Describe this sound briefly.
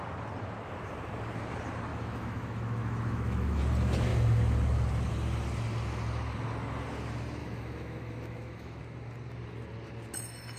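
Road traffic on a multi-lane street: a steady wash of passing cars, with engines heard speeding up at times.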